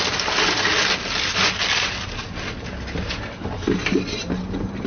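Clear plastic bag crinkling and rustling as a mask is pulled out of it, busiest in the first two and a half seconds, then quieter handling noise with a couple of short knocks about four seconds in.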